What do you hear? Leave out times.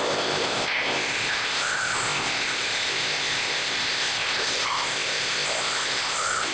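Steady hiss of a Pade 5-axis CNC woodworking machine and robot cell running, with a few louder hissing swells and sharp single knocks.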